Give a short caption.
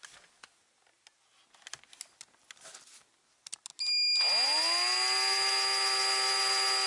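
A few light clicks on a workbench.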